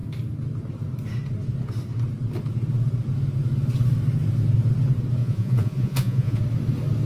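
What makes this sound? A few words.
plastic clips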